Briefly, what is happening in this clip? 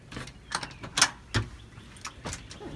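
Doors being opened to enter the apartment: a storm door and an interior door, giving a series of about five latch clicks and knocks.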